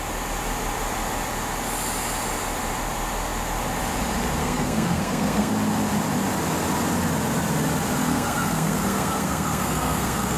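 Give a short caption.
Chiltern Railways Class 165 diesel multiple unit's underfloor diesel engines running as it moves along the platform.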